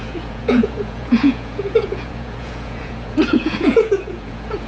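Muffled, closed-mouth giggles and snickers from people whose mouths are stuffed with marshmallows, in short bursts with a denser run of them about three and a half seconds in.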